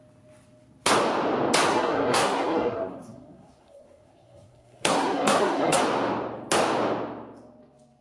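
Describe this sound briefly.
Semi-automatic pistol fired in four quick strings of three to four shots each, every string trailing off in a long echo off the concrete walls of an indoor range.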